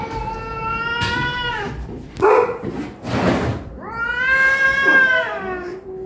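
Two domestic cats caterwauling at each other in a rooftop standoff before a fight: two long, drawn-out yowls, the second falling in pitch at its end, with short harsh noisy bursts between them and a third yowl starting near the end.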